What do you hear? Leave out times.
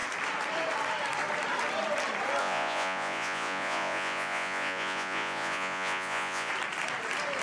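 Audience applauding: steady clapping of many hands, with voices calling out over it.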